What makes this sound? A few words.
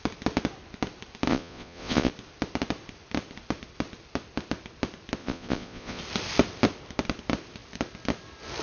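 fireworks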